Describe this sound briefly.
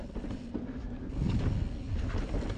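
Steel hardtail mountain bike riding fast along a dirt trail: the tyres roll with a steady hum while the chain and frame rattle and clatter over bumps and tree roots.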